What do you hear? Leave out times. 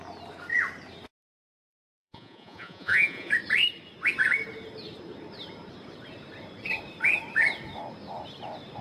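The last calls of a black-headed oriole.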